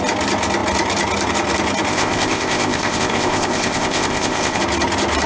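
Bernina 1008 sewing machine running steadily at a zigzag stitch, its needle clicking in a fast, even rhythm as it sews a chiffon ribbon edge onto fabric paper.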